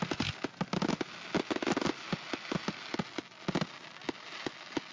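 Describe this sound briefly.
Fireworks display: a rapid, continuous string of sharp bangs and crackles from aerial shells bursting. The bangs come thickest and deepest in the first three quarters.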